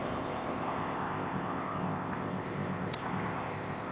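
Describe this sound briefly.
Steady city background noise: the low, even hum of distant road traffic.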